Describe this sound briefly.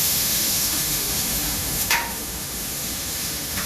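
Blood sausage, beef tripe and glass noodles in sauce sizzling steadily on a flat iron griddle while being stir-fried. Metal spatulas scrape and click against the griddle now and then.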